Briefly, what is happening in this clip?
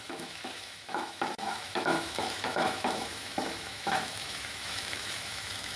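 Shallots, garlic, ginger and green chillies sizzling in hot coconut oil with mustard seeds in a nonstick pan, stirred with a spatula.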